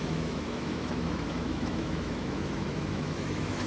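Steady road traffic and engine noise: a low engine hum under a wide, even hiss.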